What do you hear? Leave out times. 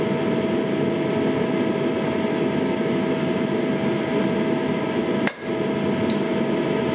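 Continuous hand-hammering on red-hot steel on an anvil, the hammer striking a handled hot punch set on a small square pommel blank, with the anvil ringing steadily under the blows. The blows stop briefly a few times.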